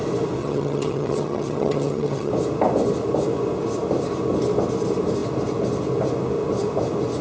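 Dry-erase marker writing on a whiteboard: a run of short scratchy strokes and light taps, one firmer tap about two and a half seconds in, over a steady room hum.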